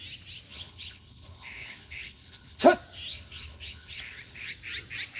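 Small birds chirping in quick, repeated short notes that grow busier toward the end, with one short, loud, bark-like cry about two and a half seconds in.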